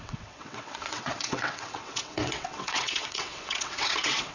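Cardboard box being torn open by hand: irregular rustling, crinkling and tearing of its flaps, busier from about a second in.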